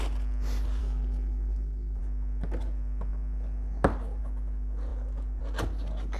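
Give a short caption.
Cardboard mirror box being handled and opened by hand: scattered knocks, taps and scrapes of the cardboard.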